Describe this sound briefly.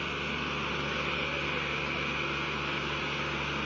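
Two Ford diesel tractors running at full throttle, engines labouring steadily under heavy load as they pull against each other in a chained tug-of-war.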